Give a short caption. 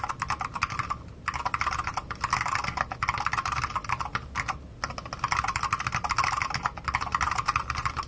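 Fast, continuous typing on a mechanical keyboard with Alps Salmon switches and Apple Extended Keyboard II keycaps: a dense stream of keystroke clacks, broken by a few brief pauses.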